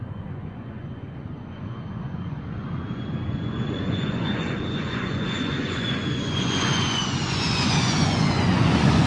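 Jet airliner's engines drawing near: a high whine over a rumbling noise that grows steadily louder. From about two-thirds of the way in, the whine falls in pitch.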